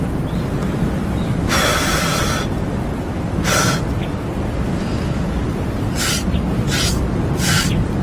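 Paper pages of a spiral notebook being turned: one longer rustle about one and a half seconds in, a short one about two seconds later, then four quick page flips under a second apart near the end, over a steady low room hum.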